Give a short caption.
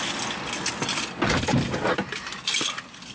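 Keys jangling and small objects clinking and rustling as someone moves about in a car's driver's seat.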